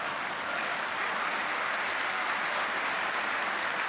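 Audience applauding, a steady spread of clapping.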